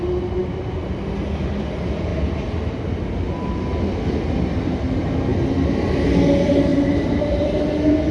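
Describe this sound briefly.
South Western Railway Class 455 electric multiple unit pulling out of the platform. Its traction motors whine in a few tones that rise slowly in pitch as it gathers speed, over a steady rumble of wheels on the rails.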